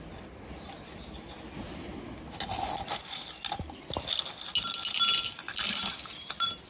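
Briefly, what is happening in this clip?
Dark granular crude boron, still mostly slag, poured into a glass beaker.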